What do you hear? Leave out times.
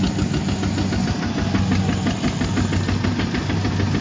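Farm diesel engine running steadily, with a low, even beat.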